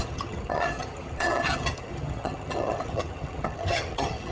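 Metal spoon scraping and clinking against metal pans as chicken curry is scraped out of one pan into a cooking pot, with a handful of sharp ringing clinks.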